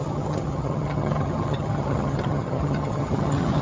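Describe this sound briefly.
Farm machinery engines running steadily.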